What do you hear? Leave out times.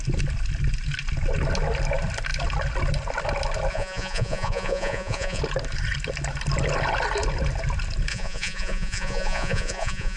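Shallow-sea water heard underwater through a camera housing: a steady low rush with bubbling, scattered clicks and crackles, and several louder bubbling swells.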